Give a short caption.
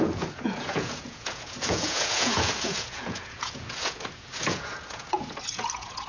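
Kitchen handling sounds.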